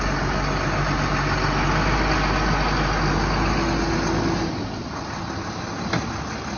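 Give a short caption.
International DT466 inline-six diesel of a 2005 International 4300 box truck running as the truck drives.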